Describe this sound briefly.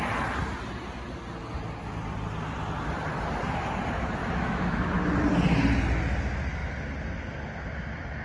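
Piper PA-28-181 Archer III's four-cylinder Lycoming O-360 engine and propeller droning as the light plane flies low on approach to land, swelling and easing as it goes by, with a steady rush of wind on the microphone.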